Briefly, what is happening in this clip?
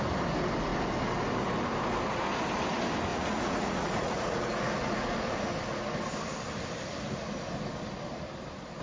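Class 170 Turbostar diesel multiple unit passing close by.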